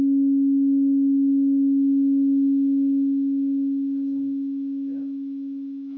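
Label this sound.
electric guitar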